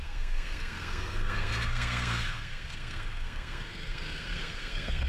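Small motorcycle or scooter engine revving once, its pitch rising and then falling about one and a half seconds in, over a steady low rumble of idling engines and wind.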